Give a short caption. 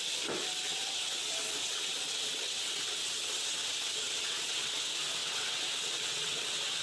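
Raw chicken pieces frying in hot oil in a kadai: a loud, steady sizzle.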